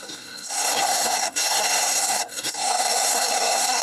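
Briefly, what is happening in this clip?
Vixen Aquablast wet-blasting cabinet, its blast gun hissing in repeated bursts with short breaks as an aluminium engine part is blasted with a spray of water and abrasive.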